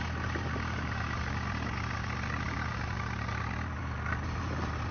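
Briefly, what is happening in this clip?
Tractor engine idling steadily, unchanging in pitch and level.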